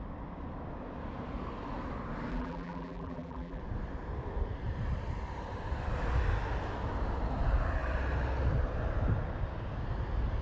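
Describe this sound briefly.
Road traffic passing alongside a bicycle path.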